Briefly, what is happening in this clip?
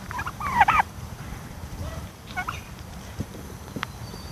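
Domestic turkeys calling: clusters of short, high-pitched calls.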